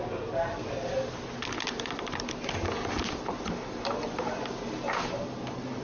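Handling noise from a hand-held camera: a quick run of sharp clicks and taps on the body close to the microphone, starting a little under two seconds in, with a single click later on.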